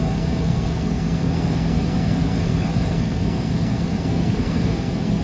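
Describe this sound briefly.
Road noise of a moving car heard from inside the cabin: a steady low rumble of tyres and engine.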